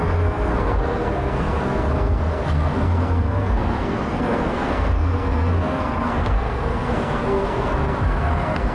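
Road traffic on a multi-lane city road: a steady rumble of passing cars' tyres and engines.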